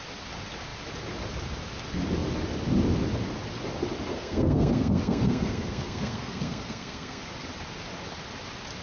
Sound effects > Natural elements and explosions
Summer thunderstorm with sounds of rain and thunder
lightning, rain, raining, thunder, thunderstor, weather